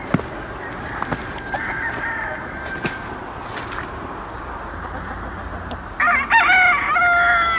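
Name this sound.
rooster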